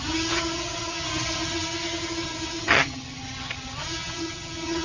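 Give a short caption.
Small toy quadcopter drone's motors and propellers whining, the pitch dipping and climbing again several times with throttle changes. Three sharp knocks.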